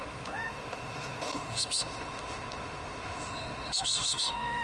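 Street cats meowing: a meow ends just as the sound begins, a short chirp follows, and near the end a long, level meow starts. Between them come a sharp click and a few brief high hissing sounds.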